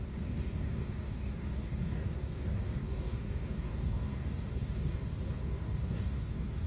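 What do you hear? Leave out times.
Steady low rumble inside a car cabin, with a few faint brief clicks.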